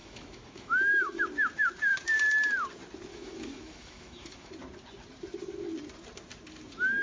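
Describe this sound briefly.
Domestic pigeons cooing low and steadily.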